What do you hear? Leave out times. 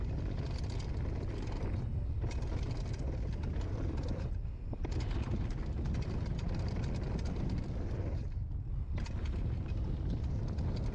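Downhill mountain bike running fast over a dirt and gravel trail, heard from a camera on the rider. Wind buffets the microphone, and the tyres crunch and the bike rattles over the rough ground, with a few brief lulls.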